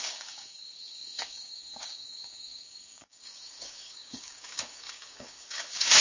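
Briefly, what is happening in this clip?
Split bamboo strips clattering and knocking against one another as they are handled and laid out.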